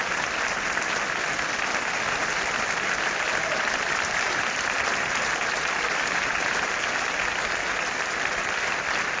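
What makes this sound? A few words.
audience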